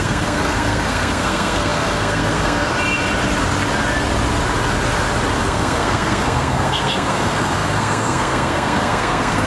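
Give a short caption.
Steady, loud city road traffic, with a few short horn toots.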